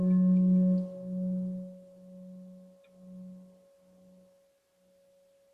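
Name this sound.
bell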